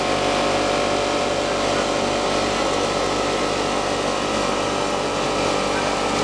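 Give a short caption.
Blown film extrusion line running: a steady machine hum and whine of motors and blowers with several steady tones.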